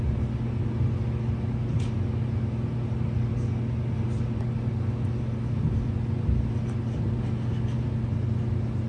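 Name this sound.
hum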